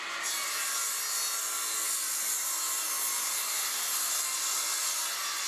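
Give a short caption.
Household combination woodworking machine running, its cutter working through a wooden board as it is fed by hand.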